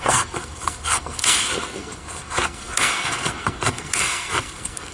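Hand snips cutting through plastic trim: a few sharp snaps at uneven intervals, with quieter handling and rustling of the plastic in between.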